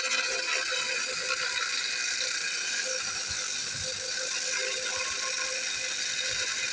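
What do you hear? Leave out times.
A few knocks.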